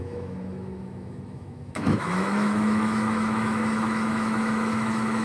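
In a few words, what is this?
blender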